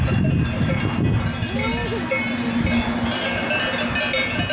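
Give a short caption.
Cowbells on a herd of grazing cows clanking irregularly, a jumble of short, bright overlapping tones.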